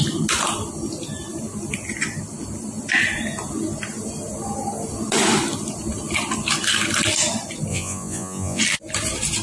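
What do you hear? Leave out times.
Wire whisk beating egg into milk in a steel bowl, the wires clicking against the bowl's sides.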